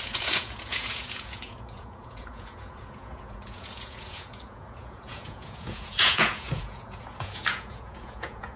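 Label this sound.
crinkling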